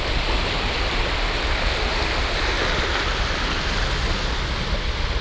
溪口, 淡水區, New Taipei City - the waves
On the coast, The sound of the waves